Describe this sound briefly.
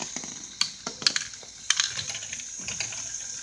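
Lego Technic bucket wheel excavator model running: its motors and plastic gear trains give a steady high whine under constant irregular clicking and rattling of plastic parts.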